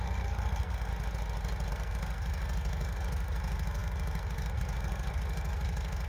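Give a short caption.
MGB engine heard at the exhaust tailpipe, idling on freshly tuned carburettors.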